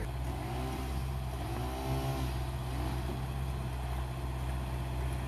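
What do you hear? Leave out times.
Diesel engines of a concrete mixer truck and a concrete pump running steadily.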